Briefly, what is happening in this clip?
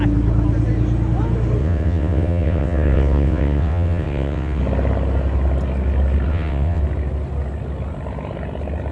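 North American B-25 Mitchell's twin Wright R-2600 radial engines.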